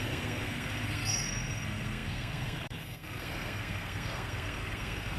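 Outdoor ambience: a steady low rumble with a few faint bird chirps about a second in.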